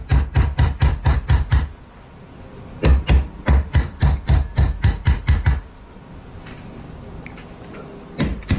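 Claw hammer beating a steel box-section tube held in a bench vise, forcing it around a tight bend: quick blows about four a second with a slight metallic ring. The blows come in a short run at the start and a longer run from about three seconds in, then a few more near the end.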